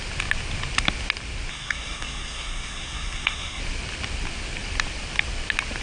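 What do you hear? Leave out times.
Steady rain falling on a river.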